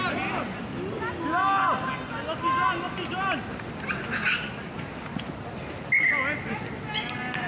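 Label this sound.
whistle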